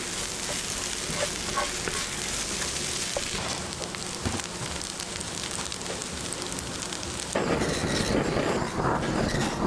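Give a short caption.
Rice sizzling on a hot cast iron plate while two spatulas chop and stir it, their edges rapidly scraping and tapping on the metal.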